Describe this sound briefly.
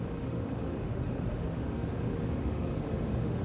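Steady background hum and hiss, with a faint steady tone running through it and no distinct knocks or scraping.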